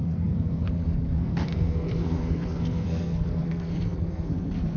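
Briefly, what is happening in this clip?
A vehicle engine idling with a steady low hum.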